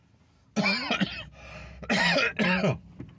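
A man coughing in harsh bouts: a couple of coughs about half a second in, a louder run of coughs a little past two seconds, and a short one near the end.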